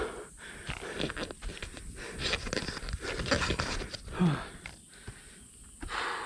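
Footsteps and scrambling on a leaf-littered dirt trail during a steep climb, with the climber's hard breathing and a short low grunt about two-thirds of the way in.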